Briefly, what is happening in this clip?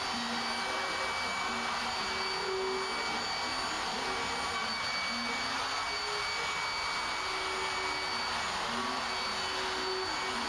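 Porter-Cable router running at full speed with a steady high whine, cutting chambers into a redwood surfboard stringer.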